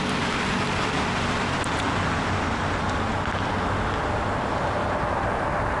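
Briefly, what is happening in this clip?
A car passing by on a nearby road.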